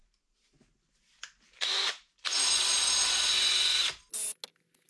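Electric power tool, drill-like, run in bursts: a short blip, then a steady run of about a second and a half, then two quick blips.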